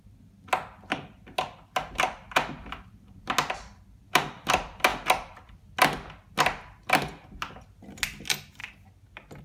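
Thumb-turn knob of a box-shaped rim lock on a door being worked over and over, giving a run of sharp clicks and clunks at uneven spacing, about two a second, fading near the end. The lock will not open to let the people inside out.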